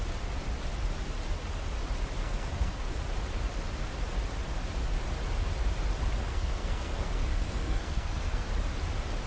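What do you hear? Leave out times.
Whitewater of a mountain river rushing over boulders below a waterfall: a steady, unbroken rush of water with a deep rumble underneath.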